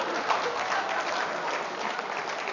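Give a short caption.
Comedy club audience laughing and applauding after a punchline.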